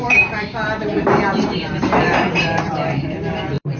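Cutlery and plates clinking in a restaurant dining room, with people talking in the background; the sharpest clink comes about a third of a second in. The sound drops out briefly near the end.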